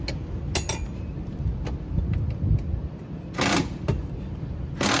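Work on a motorhome door hinge: a few light clicks and knocks of metal door hardware, then two short, loud bursts of noise about three and a half and five seconds in, over a steady low rumble.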